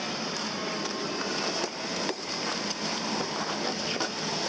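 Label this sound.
chairlift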